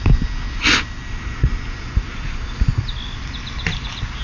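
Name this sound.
handling noise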